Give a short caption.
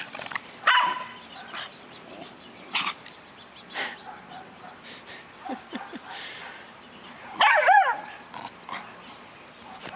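Dogs barking in repeated short bursts while playing.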